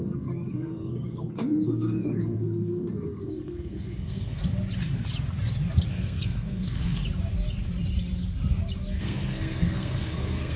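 Small birds chirping and twittering, starting about three and a half seconds in, with many short high calls over a low outdoor rumble. A low steady hum comes before them.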